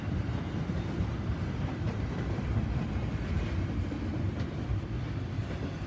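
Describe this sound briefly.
Double-stack container well cars of a Canadian Pacific intermodal freight train rolling past, a steady rumble of steel wheels on the rails.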